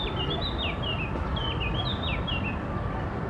Swimming pools, Birds, Water, car trafic
captation : Zoom h4n
France métropolitaine, France, 2 July